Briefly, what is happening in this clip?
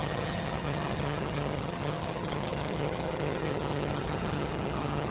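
Boston MedFlight medical helicopter flying low and close.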